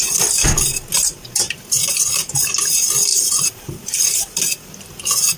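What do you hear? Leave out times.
A whisk stirring quickly in a stainless steel saucepan of milk, dissolving gelatin: a run of quick, irregular clicks and swishes as the wires hit the pan.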